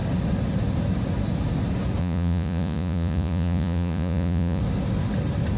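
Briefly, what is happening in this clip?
Steady low rumble of an Airbus A321's engines and airflow, heard inside the passenger cabin during the approach, with a faint steady hum and a few faint clicks.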